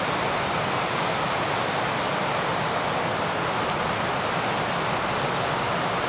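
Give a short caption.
Steady, even rushing noise of open-air ambience with no distinct events.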